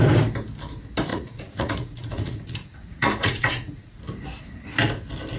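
Screwdriver working a screw out of a plastic housing, with scattered small clicks and ticks of the tool and parts being handled. A dull thump sounds at the very start.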